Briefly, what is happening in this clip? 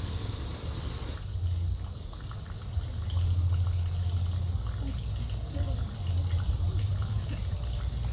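Insects trilling steadily.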